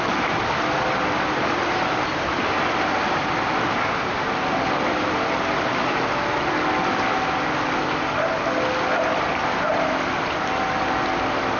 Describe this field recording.
River flow and funeral bells in the distance. Tech Note : Sony PCM-D100 internal microphones, wide position.